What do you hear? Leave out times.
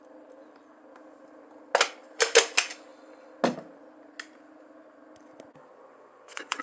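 Handling noises from setting up a plastic pour-over coffee dripper: a paper filter rustling and ground coffee being added, in several short bursts of rustle and clatter.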